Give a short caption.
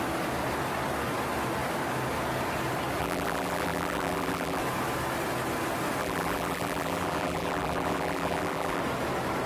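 Steady in-flight noise inside the flight deck of a USAF RC-135.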